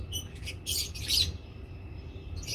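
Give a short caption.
Lovebirds chirping in short, high bursts again and again.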